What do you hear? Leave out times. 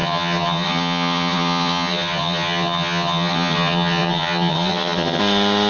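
Two-stroke chainsaw ripping a log lengthwise.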